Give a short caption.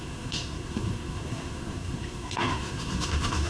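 Paper release liner being peeled off double-sided tape by hand: light scratchy crackles and a few ticks.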